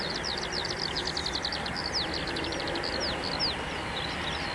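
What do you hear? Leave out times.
Airliner engines whining steadily.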